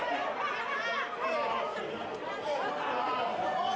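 Indistinct voices of several people chattering at once, quieter than the amplified preaching.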